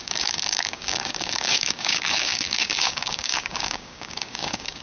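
Wrapper of a hockey trading-card pack being torn open and crinkled by hand, a dense crackling for about four seconds that then thins out to a few faint rustles.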